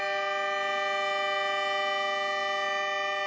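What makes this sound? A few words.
train horn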